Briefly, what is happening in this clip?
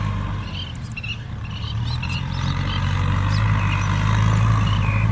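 Tractor engine running as the tractor drives across a wet paddy field, growing steadily louder as it approaches.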